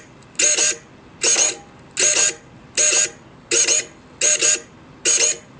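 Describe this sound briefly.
Blue Bird M15V micro wing servo, with metal gears and a coreless motor, sweeping its pointer arm from end to end at full throw.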